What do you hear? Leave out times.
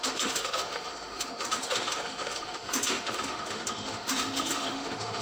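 Chain-driven motorized rotisserie turning its spits, the roller chain and sprockets clicking and rattling steadily over a constant mechanical hum.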